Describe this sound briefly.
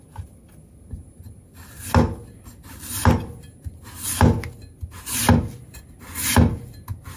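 Chinese cleaver cutting daikon radish on a wooden cutting board. A few separate cuts come first.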